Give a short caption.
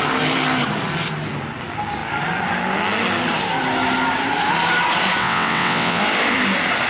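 Drift car's engine revving up and down again and again as it slides, with its tyres screeching.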